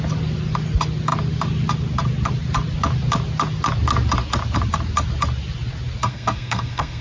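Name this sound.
wood carving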